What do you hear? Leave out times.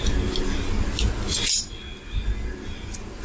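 Kitchen knife cutting through soft steamed dhokla on a metal plate. The blade clicks and scrapes against the plate a few times.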